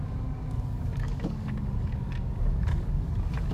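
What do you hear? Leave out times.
Car driving on a dirt road, heard from inside the cabin: a steady low rumble of engine and tyres with a few light knocks.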